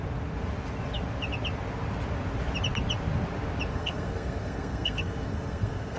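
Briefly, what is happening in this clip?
Baby chicks peeping: short, high chirps, often in quick pairs or threes, scattered throughout over a steady low hum.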